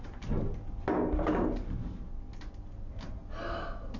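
A prop revolver and a candlestick knocking and scraping on a wooden table as they are put down and picked up, with a sharp knock about a second in. Near the end comes a strong puff of breath blowing out a candle.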